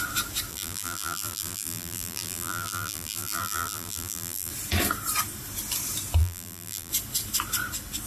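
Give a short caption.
Small craft scissors snipping cardstock, faint.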